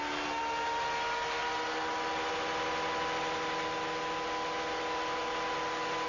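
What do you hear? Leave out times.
Honda ADV160 scooter's single-cylinder engine at full throttle on a chassis dyno, with the stock ECU before remapping.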